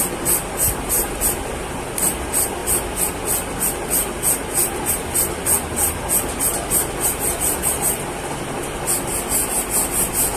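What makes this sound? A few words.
pencil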